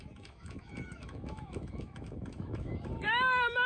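A spectator yelling loudly in a high, drawn-out voice, cheering, starting about three seconds in; before that only faint outdoor background.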